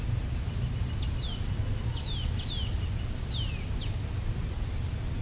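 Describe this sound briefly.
Many short, high bird chirps, each falling quickly in pitch, come in clusters.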